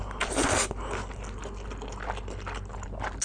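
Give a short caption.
Close-miked eating of saucy instant stir-fried noodles.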